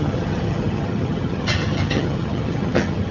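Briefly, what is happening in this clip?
Houseboat engine running steadily under way, a loud, even low drone heard from inside the boat's wooden cabin.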